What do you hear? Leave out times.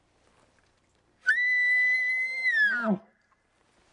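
Elk bugle call blown through a bugle tube, imitating a bull elk's bugle.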